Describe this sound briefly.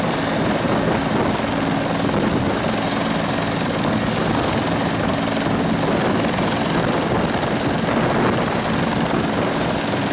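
Police helicopter running on the ground with its main rotor turning, a steady engine and rotor sound that holds level throughout.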